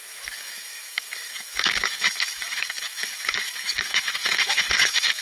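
Irregular clicking and rattling of a cross-step kick scooter and its mounted camera jolting over bumpy grass. It starts about two seconds in, after a quieter stretch.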